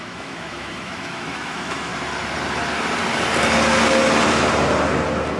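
A car passing close by on a street: tyre and engine noise building steadily, loudest about two thirds of the way through, then fading away.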